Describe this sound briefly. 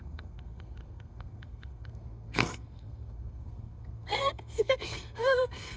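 A woman laughing.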